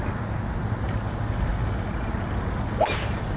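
A golf club striking a teed-up ball: a single sharp crack about three seconds in.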